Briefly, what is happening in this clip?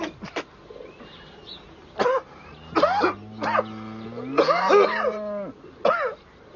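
Birds chirping in the background, with scattered sharp knocks and clinks.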